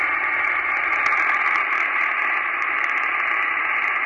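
Amateur radio transceiver on 10-metre upper sideband playing steady receiver hiss through its speaker, with no clear signal in it: band and atmospheric noise.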